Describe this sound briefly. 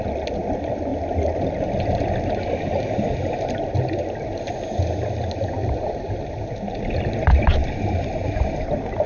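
Muffled underwater noise heard through a GoPro's waterproof housing: a steady low water rush, broken by low rumbling bubble bursts from scuba regulators and a few sharp clicks and knocks.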